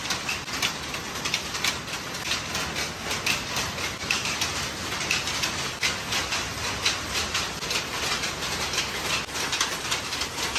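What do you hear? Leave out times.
Several jacquard power looms weaving sarees, running together in a continuous rapid mechanical clatter.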